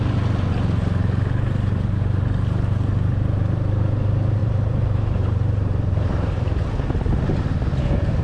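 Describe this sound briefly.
Snowmobile engine running steadily, heard close up from the rider's seat as the machine rides along the trail and slows to a stop.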